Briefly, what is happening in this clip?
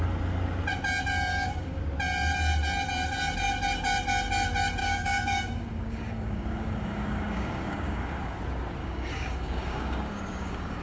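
Heavy goods trucks' diesel engines rumbling as they pass close through a tight bend.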